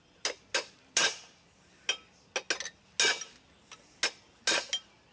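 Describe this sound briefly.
Hammer striking wheel studs to drive them through the new rotor into the hub flange: repeated metal-on-metal blows at an uneven pace, often in quick pairs, each ringing briefly.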